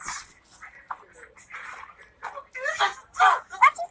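A voice making wordless yelps and squealing cries that bend up and down in pitch, loudest in the last second or so, after some short scuffling noises early on.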